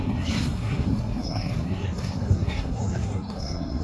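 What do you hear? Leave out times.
A flock of common starlings chattering and whistling while feeding in apple trees: many short high chirps and clicks.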